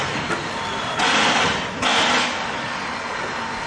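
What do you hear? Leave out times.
Narrow-gauge passenger carriages rolling slowly past, their wheels clacking over a rail joint.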